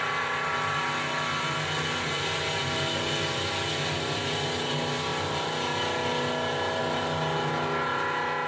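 Loud runway-show soundtrack over the venue's sound system: a dense, steady mass of many held tones.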